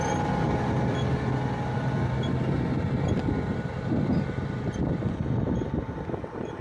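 Tractor engine running steadily under load as it pulls a subsoiler through the soil, its hum fading as the tractor moves away.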